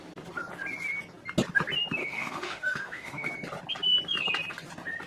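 A person whistling a short tune, quick notes that step up and down in pitch, with a few light clicks mixed in.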